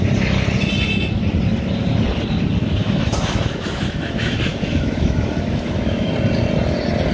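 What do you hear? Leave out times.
Steady low rumble of an engine running nearby, with a few short clicks.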